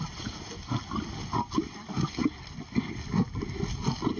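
Lion growling over its meat in a rapid series of short, low pulses, about three a second: a warning that keeps another lion away from its food.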